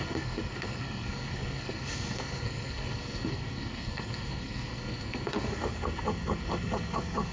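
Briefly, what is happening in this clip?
Light aircraft engine being cranked by its electric starter.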